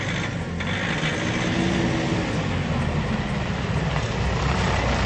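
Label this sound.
car engine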